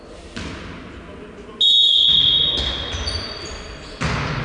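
Referee's whistle blowing once about two seconds in, a single steady shrill note that fades over about a second in the echoing sports hall. Near the end comes a sharp slap as a volleyball is struck on a jump serve.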